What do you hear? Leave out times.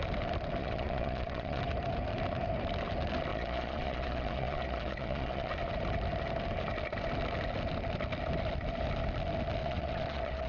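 Steady wind and rolling rumble picked up by a GoPro camera on a downhill mountain bike in motion, with a constant hum from the camera housing.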